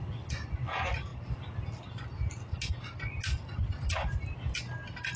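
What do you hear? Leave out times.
Irregular light clicks and ticks from the fittings at the top of a tripod light stand as it is twisted and adjusted by hand.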